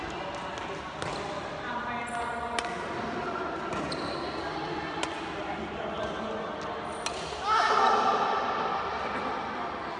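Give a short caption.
Badminton rackets hitting a shuttlecock in a doubles rally.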